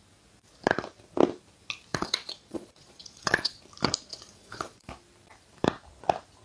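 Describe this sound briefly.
A person biting and chewing lumps of chalk.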